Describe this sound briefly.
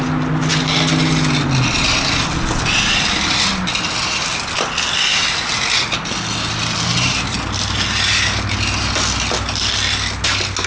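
Steel two-wheel hand truck loaded with heavy iron rolling over concrete and into a wooden shed, with scraping and scattered knocks and clanks of metal and wood.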